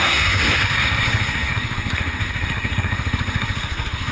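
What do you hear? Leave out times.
Single-cylinder ATV engine idling steadily.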